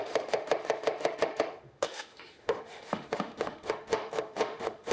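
Kitchen knife chopping an onion on a plastic cutting board: a fast, even run of knocks, about six a second, with a brief pause about two seconds in before the chopping resumes.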